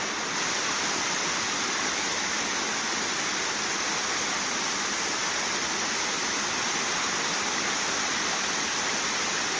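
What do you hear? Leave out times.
Waterfall and stream water rushing steadily over rocks, an even, unbroken noise.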